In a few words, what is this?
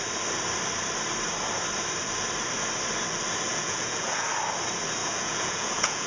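shop vacuum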